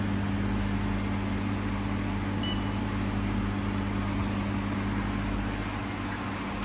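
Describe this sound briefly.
A powered-on 1000 W fiber laser cleaning machine hums steadily with fan noise.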